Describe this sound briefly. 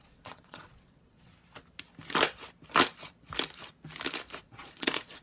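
Thick white slime being handled close up.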